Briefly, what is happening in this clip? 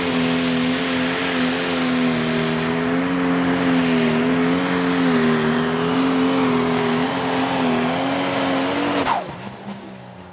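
Pro Stock diesel pulling tractor engine running flat out under load during a pull, its pitch wavering slightly as the load changes.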